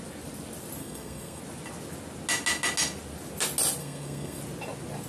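A metal spoon tapped against the rim of a metal cooking pan to knock off spice powder: four quick ringing clinks about halfway through, then two more a second later.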